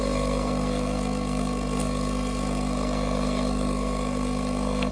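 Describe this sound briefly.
Breville Barista Pro espresso machine's vibratory pump humming steadily while pulling a lungo shot.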